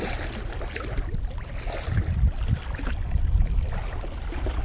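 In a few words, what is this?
water splashing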